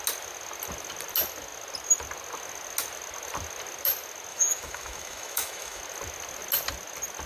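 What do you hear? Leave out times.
Hi-Lift farm jack being pumped under load to lift a stump.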